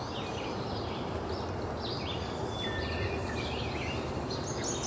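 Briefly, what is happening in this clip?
Several birds singing and calling, with a couple of fast high trills, over a steady outdoor hiss.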